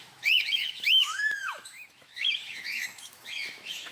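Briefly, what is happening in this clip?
Many birds chirping in quick succession, short arched chirps throughout.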